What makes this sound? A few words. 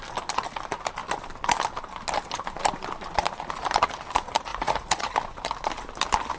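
horse hooves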